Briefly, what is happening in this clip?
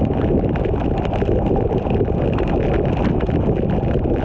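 Steady road noise of a car driving on a rain-soaked road, heard from inside the cabin: a constant low rumble and tyre hiss on wet pavement, with no change in level.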